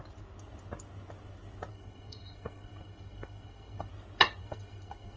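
Pot of chicken and potato curry simmering on a gas stove: faint, irregular little pops over a low steady hum, with one sharper click about four seconds in.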